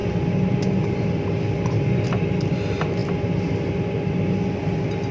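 Steady low hum and hiss of room noise, with a few faint light clicks, about four of them, as a plastic bowl tips butter into a glass mixing bowl.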